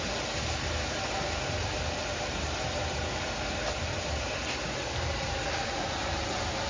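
Battered bergedil patties deep-frying in a large wok of hot oil, a steady sizzle over a low steady rumble.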